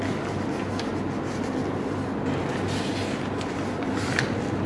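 A paper-wrapped fireworks battery box being turned over in the hands: faint rubbing and a few light clicks, the sharpest a little after four seconds in, over a steady low hum of room noise.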